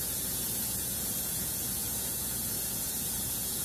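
Steady, even hiss with a faint low hum underneath: the background noise of the recording, with no distinct sound standing out.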